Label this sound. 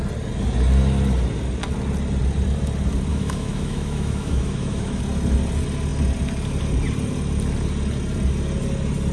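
car exhaust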